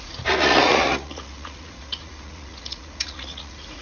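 A person eating spaghetti in rosé sauce. About half a second in there is one brief noisy rush of mouth sound, under a second long, followed by soft chewing with a few faint clicks.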